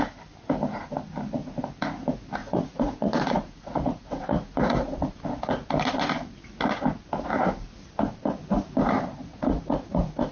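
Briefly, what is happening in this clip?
Serrated cake knife sawing horizontally through a baked red velvet cake layer: quiet, many short, uneven rasping strokes as the teeth scrape through the crumb.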